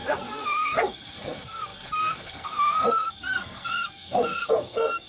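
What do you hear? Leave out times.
A dog barking repeatedly in short bunches.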